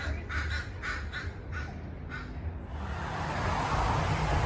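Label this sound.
crow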